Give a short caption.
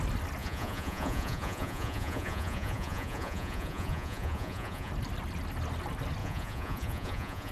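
Water lapping and trickling against the hull of a small jon boat.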